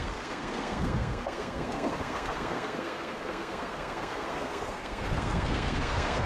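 Choppy sea water washing and splashing against concrete breakwater blocks, with wind rumbling on the microphone that grows stronger about five and a half seconds in.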